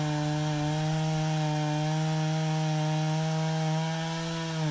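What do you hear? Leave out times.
Gas chainsaw running at high speed while cutting into a tree trunk. Its engine pitch dips briefly a few times as the chain bogs under load.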